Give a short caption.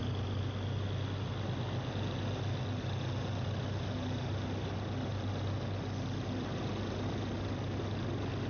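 General Electric UM12C diesel-electric locomotive with twin diesel engines working under load as it pulls a train out: a steady low engine drone.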